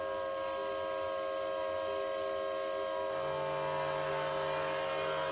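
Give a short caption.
Home-made pipe organ of metal pipes blown through plastic tubing, sounding a dense, steady chord of many held tones.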